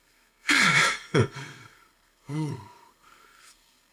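A man lets out a long, breathy, voiced sigh with falling pitch about a second in, with a sharp second breath right after. A short voiced hum follows near three seconds. It is an emotional sigh from someone moved close to tears.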